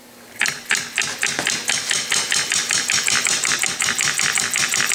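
Homemade solenoid engine clattering: its solenoid plunger clacks rapidly and evenly, about seven times a second, starting about half a second in. The engine is still a work in progress and not yet running as intended.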